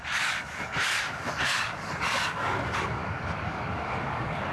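Double-headed steam train, led by ČSD class 423.0 tank locomotive 423.0145, passing close by under steam. Five sharp exhaust chuffs come about 0.6 s apart, then give way to a steady rumble of wheels and running gear as the engines go by.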